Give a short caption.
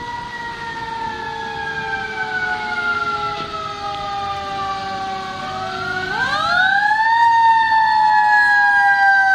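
Fire truck and ambulance sirens wailing together as the vehicles drive past.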